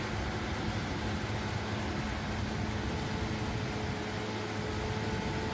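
New Holland T6090 tractor engine running steadily under load while pulling a New Holland big square baler: a continuous drone with a steady low hum.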